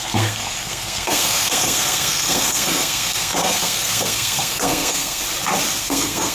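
Okra pieces frying in oil in a steel kadai, a steady sizzle that grows louder about a second in, while a steel spatula stirs them and knocks and scrapes against the pan about once a second, loudest near the end.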